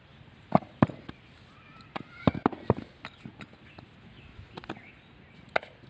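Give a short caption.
Wet clay slapped by hand into brick moulds and the moulds knocked down on the ground.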